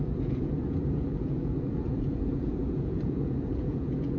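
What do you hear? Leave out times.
Steady low rumble of an Airbus A321 cabin in descent, the even mix of airflow and engine noise heard from inside an airliner.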